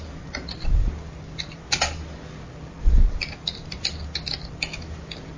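Typing on a computer keyboard: irregular keystroke clicks, with a couple of duller low thumps about a second and two and a half seconds in.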